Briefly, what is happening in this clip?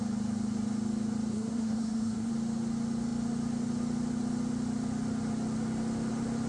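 2025 Yamaha R3's parallel-twin engine breathing through a Graves slip-on muffler, running steadily at light throttle with its pitch slowly rising as revs climb from about 2,800 to 4,000 rpm. On stock fuel mapping it is running lean at light throttle, around 15:1 air-fuel ratio, where the O2 sensors are not trimming the fuelling.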